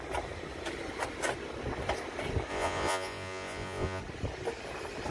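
Pliers clicking and knocking against the sheet-metal base plate of a sandwich toaster while bending back the metal clips that hold its tubular heating element. The sharp metallic clicks are scattered, and the loudest comes about three seconds in.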